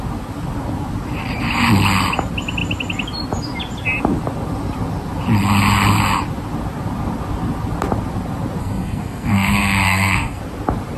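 A calico domestic shorthair cat snoring in her sleep, three snores about four seconds apart, each just under a second long. There is a single sharp click about eight seconds in.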